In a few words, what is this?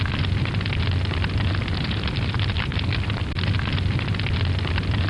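wood lathe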